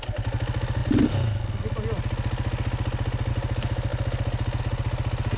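Dirt bike engine idling with a steady, rapid beat, freshly started.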